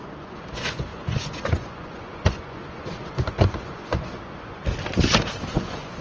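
Irregular knocks, clatters and rustling of gear being handled close to the microphone, starting about half a second in, over a steady background hiss.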